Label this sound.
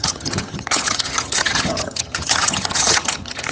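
card pack wrapper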